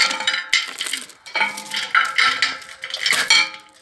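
Steel hoist chain and pipe fittings clinking and clanking with a metallic ring as the last pipe section of a turbine well pump column is fitted at the well head. Two sharper metal knocks stand out, one under a second in and a louder one about three and a half seconds in.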